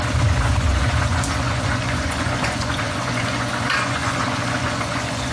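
Battered chicken pieces deep-frying in hot oil in pans on a stove: a steady bubbling sizzle. Two sharp clicks cut through it, one just after the start and one about three and a half seconds in.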